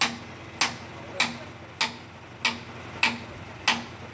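Hammer striking the steel body of a dump truck in a steady rhythm, a little under two strikes a second. Each blow is sharp, with a short metallic ring after it.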